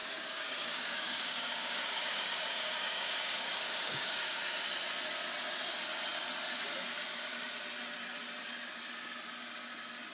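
A 2002 Dodge Caravan's engine idling steadily with the hood open.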